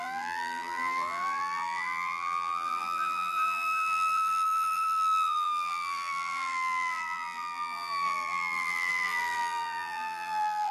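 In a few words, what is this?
siren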